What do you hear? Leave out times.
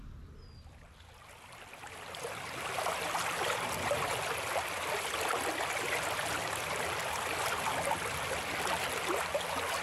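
Shallow stream babbling over rocks in a riffle.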